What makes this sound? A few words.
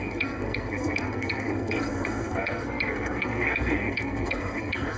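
turn signal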